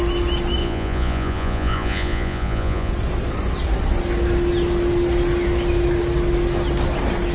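Outdoor background of birds calling: a few short high calls near the start and more faint calls a couple of seconds in. A steady low hum stops about a second in and comes back about four seconds in.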